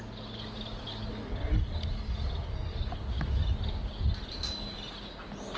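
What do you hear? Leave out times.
Indistinct distant voices over steady tape hiss.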